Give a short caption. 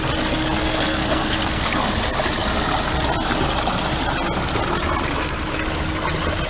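Water from a cast-iron fountain spout pouring steadily into a stone trough and splashing, with a steady low hum underneath.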